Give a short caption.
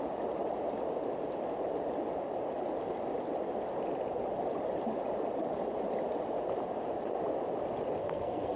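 River current rushing and gurgling over stones: a steady flowing noise.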